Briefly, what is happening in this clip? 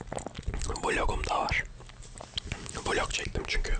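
Close-miked chewing of a mouthful of soft chocolate biscuit cake with banana: moist mouth sounds and small clicks.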